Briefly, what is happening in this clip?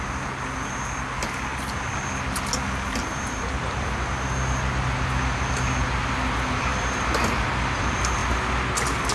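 Night outdoor ambience by a pond: a steady hiss with a low rumble that swells and fades.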